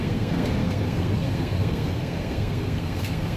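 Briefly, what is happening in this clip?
Streetcar rumbling along its rails, the running noise fading as it slows and comes to a stop at a platform.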